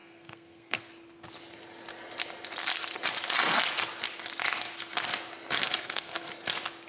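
Foil wrapper of a 2013-14 Upper Deck Artifacts hockey card pack being torn open and peeled back by hand, a dense run of sharp crinkling crackles from about two and a half seconds in. A few light clicks come before it.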